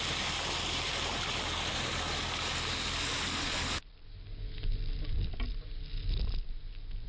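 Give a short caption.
Steady rushing of water and spray as a boat's bow cuts through the sea.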